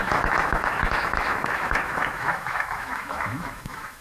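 Audience applauding, with a few loud single claps close by standing out over the crowd in the first two seconds. The applause then thins out and fades toward the end.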